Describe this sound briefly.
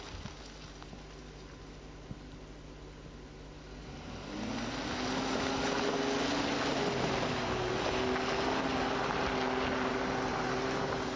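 Jeep Wrangler Unlimited's engine running at low revs in thick mud.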